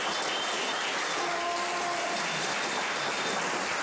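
Audience applauding: a dense, even clatter of clapping at a steady level, with a few faint held notes under it.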